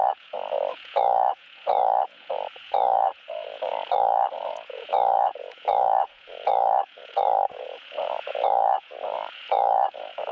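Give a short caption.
Truncate-snouted burrowing frog (Glyphoglossus molossus) giving its mating call.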